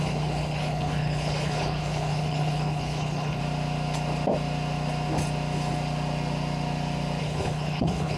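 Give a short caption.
A steady machine drone, like an engine running, with scattered sharp knocks over it.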